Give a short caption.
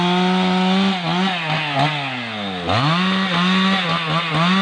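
Husqvarna 288XP two-stroke chainsaw cutting rubberwood logs. The engine revs high.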